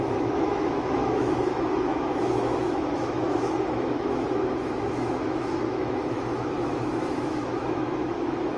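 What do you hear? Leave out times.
Metro train running, heard from inside the carriage.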